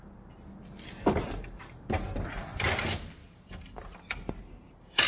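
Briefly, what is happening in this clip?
Handling noise as thin metal tubes and wooden aircraft parts are moved about on a workbench.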